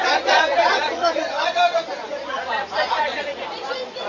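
Several voices talking and calling out over one another: chatter with no single clear speaker.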